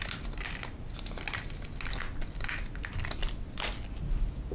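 Small plastic packet crinkling in the hands as red lumo tubing is pulled out of it: a string of irregular light crackles and clicks.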